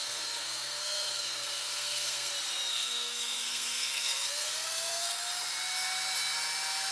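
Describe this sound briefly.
Table saw running and cutting wood: the motor's whine drops in pitch as the blade takes load in the cut and climbs back as it frees up, several times over.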